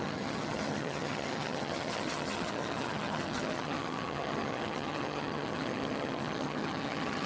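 Double-stack intermodal freight train's well cars rolling past close by: a loud, steady rolling noise of steel wheels on the rails, beginning to fade near the end.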